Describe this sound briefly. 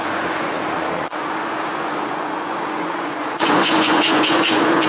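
Lemon being zested on a fine grater.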